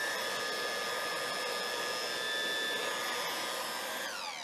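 Gtech Air Ram Mk1 cordless stick vacuum's 22.2-volt motor running with a steady high whine, still drawing some suction. Near the end it is switched off and winds down in a falling whine.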